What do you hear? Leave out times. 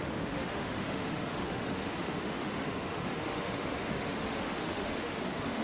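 Ocean surf washing steadily, a dense even noise with no single wave breaks standing out.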